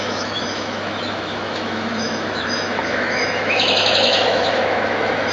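Small songbirds chirping in short high notes several times, with a brief rapid trill about three and a half seconds in, over steady background noise and a low hum.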